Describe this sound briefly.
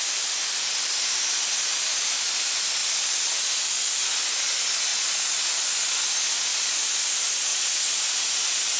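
4-4-0 steam locomotive No. 17 hissing loudly and steadily as steam vents from its open cylinder cocks while it rolls slowly out.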